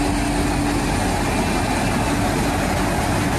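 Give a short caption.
Potato harvester pulled by a tracked tractor, working a field: steady engine and machinery noise.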